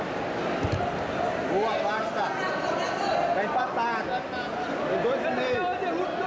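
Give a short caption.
Overlapping voices of spectators and coaches echoing in a large hall, a steady crowd chatter.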